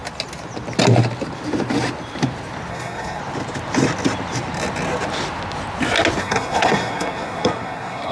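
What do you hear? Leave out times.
Hard plastic clicks and knocks as a rechargeable battery pack is pushed and wedged into a battery compartment of a Toslon X Boat 730 bait boat's plastic hull, with the retaining clips prised open by hand.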